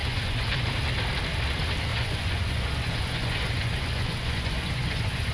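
Steady low rumble and roar inside an Airbus A321neo flight deck on the landing rollout, as the airliner slows on the runway under reverse thrust and autobrake.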